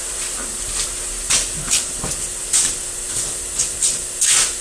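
A few faint, scattered clicks and knocks over a low steady hum, the loudest about four and a half seconds in.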